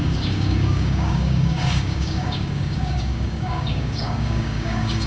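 Steady low machine hum, with short bird chirps scattered over it and one sharp click near the end.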